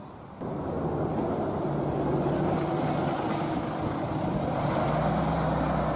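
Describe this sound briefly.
A bus passing close by.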